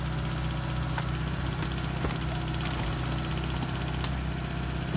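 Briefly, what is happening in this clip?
Hyundai 140LC-9A crawler excavator's diesel engine running steadily while the machine works its boom and thumb, its note shifting a little a few times. A few sharp knocks come through over it.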